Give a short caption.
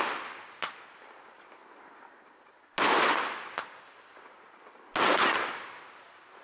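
Aerial firework shells bursting one after another.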